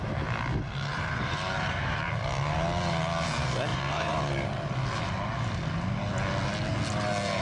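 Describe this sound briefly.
Several motocross dirt bikes racing around a track, their engines revving up and down as the riders work through corners and jumps, with wind noise on the microphone.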